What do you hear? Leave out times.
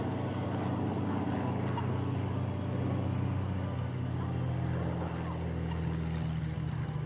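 Spitfire's V12 piston engine running at low power as the fighter lands and rolls along the runway.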